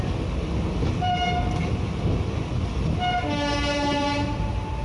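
Train horn sounding over the steady rumble of a moving passenger train: a short blast about a second in, then a longer blast of several tones from about three and a half seconds, fading out near the end.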